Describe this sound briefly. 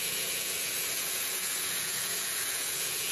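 Belt grinder running a coarse 24-grit abrasive belt, grinding the bevel of a steel knife blade held in a jig: a steady rasping hiss over the motor's hum.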